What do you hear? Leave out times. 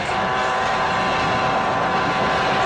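Electric commuter train rushing past at speed, a loud steady roar of wheels and rushing air.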